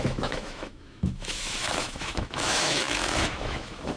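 Packaging being pulled off a new Mac Pro by hand: rustling and scraping, a sharp knock about a second in, then two sliding hisses, the second louder and about a second long.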